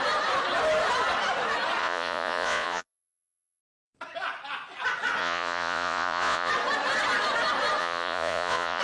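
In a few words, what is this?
laughter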